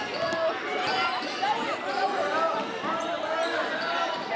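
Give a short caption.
Basketball bouncing on a hardwood gym floor during play, with indistinct shouting voices of players and spectators echoing in the gym.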